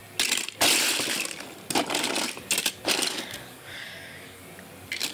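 Diecast toy cars clinking and clattering against one another as a hand rummages through a box full of them, in several separate spells, the longest about a second in.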